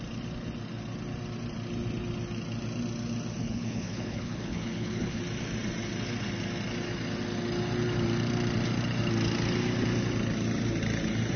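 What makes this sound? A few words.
lawn mower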